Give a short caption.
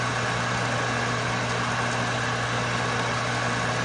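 Atlas metal lathe running a fly cutter through a light milling cut on a block held in a milling attachment: a steady machine hum from the motor, belt drive and Babbitt-bearing spindle.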